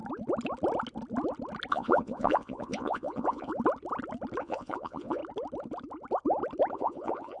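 Underwater air bubbles bubbling: a dense stream of quick blips, each rising in pitch, many a second, starting just after the opening moment.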